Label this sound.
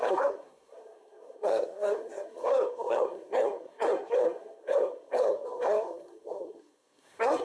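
dog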